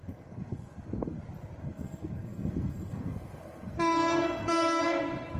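Horn of an approaching MLW diesel locomotive sounding two blasts of one steady tone about three and a half seconds in, the second longer than the first, over low background rumble.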